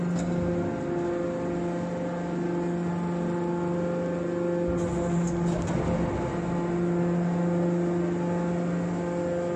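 Hydraulic scrap-metal baler's pump unit running with a steady hum, its tone wavering briefly about five and a half seconds in.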